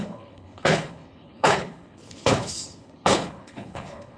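Hammer striking the steel pipe frame of a monkey bars set, five blows at an even pace of a little over one a second, each with a short metallic ring.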